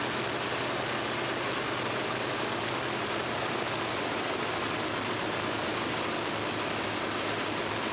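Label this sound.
aircraft engine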